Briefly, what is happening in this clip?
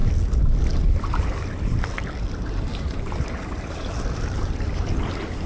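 Wind buffeting the microphone outdoors, a low fluctuating rumble.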